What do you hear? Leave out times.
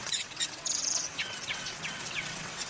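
Brown-chested jungle flycatcher (sikatan rimba dada coklat) singing a varied, near-continuous string of short high whistled phrases, trills and rapid note series, over a steady hiss of rain.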